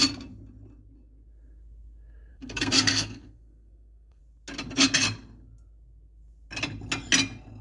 Sound effects > Objects / House appliances
CERMHndl-Samsung Galaxy Smartphone, CU Plate, Ceramic, Pull Out of Stack, X4 Nicholas Judy TDC
Pulling a ceramic plate out of a ceramic plate stack. Four times.
foley, out